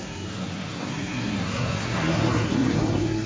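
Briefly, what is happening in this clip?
A motor vehicle passing on a nearby road.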